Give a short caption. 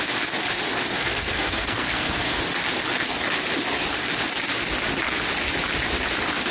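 Steady rain falling on wet concrete and stone walls, with many small drop spatters.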